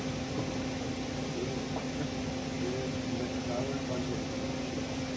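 Steady machine hum with a constant low tone, and faint voices in the background.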